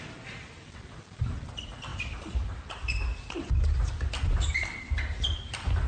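Table tennis rally: the ball clicks sharply and repeatedly off the rackets and table, starting about one and a half seconds in. Short high squeaks of the players' shoes on the court floor and low footwork thuds come with the clicks.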